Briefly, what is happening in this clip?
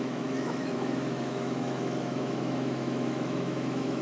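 Low, steady drone of a passing ship's engine, one unchanging hum with several overtones.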